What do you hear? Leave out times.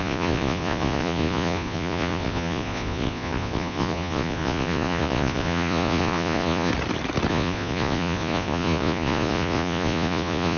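Rain falling on a tent's fabric, heard from inside the tent.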